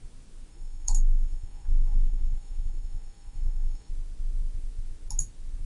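Two computer mouse clicks about four seconds apart, over a low steady rumble.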